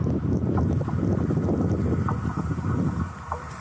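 Wind buffeting the microphone in loud, uneven gusts that ease off about two and a half seconds in. Under it comes the faint running noise of an approaching passenger train, with a few short clicks near the end.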